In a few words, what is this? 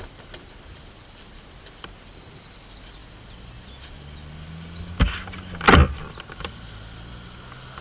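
scooter seat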